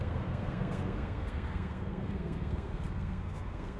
Ascolto il tuo cuore, città, I listen to your heart, city. - “Outdoor market on Saturday in the square at the time of covid19”: Soundwalk
“Outdoor market on Saturday in the square at the time of covid19”: Soundwalk
Chapter CXLIII of Ascolto il tuo cuore, città. I listen to your heart, city.
Saturday, November21th 2020. Walking in the outdoor market at Piazza Madama Cristina, district of San Salvario, two weeks of new restrictive disposition due to the epidemic of COVID19.
Start at 3:12 p.m., end at h. 3:42 p.m. duration of recording 30:19”
The entire path is associated with a synchronized GPS track recorded in the (kml, gpx, kmz) files downloadable here: